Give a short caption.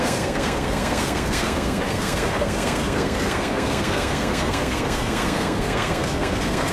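Freight cars rolling past, with steady rumble and the clickety-clack of wheels over rail joints.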